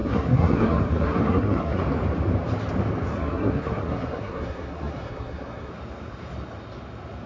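Glasgow Subway train running through the tunnel, heard from inside the carriage: a steady low rail rumble that gradually dies down over the second half.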